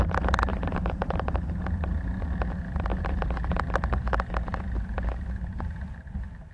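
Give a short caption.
Bicycle ride heard through an action camera's microphone.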